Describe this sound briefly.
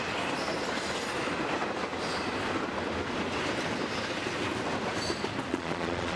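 Double-stack intermodal well cars rolling past at speed: a steady, loud rumble and clatter of steel wheels on the rails.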